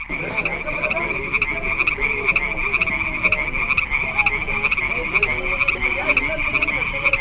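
A chorus of frogs calling: a steady, fast-pulsing trill, with lower wavering calls beneath.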